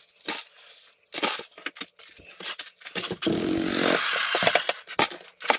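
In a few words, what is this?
jackhammer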